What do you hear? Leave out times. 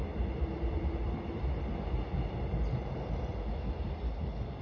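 Train pulling away along the track.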